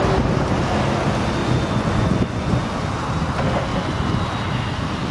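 Claas Jaguar 950 forage harvester chopping maize: a steady machinery drone with a faint high whine over it.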